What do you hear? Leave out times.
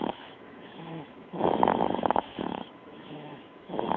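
A three-month-old baby snoring in his sleep.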